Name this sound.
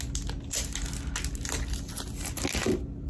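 candy wrapper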